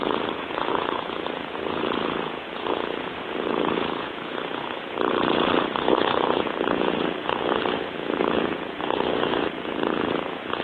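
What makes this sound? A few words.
cat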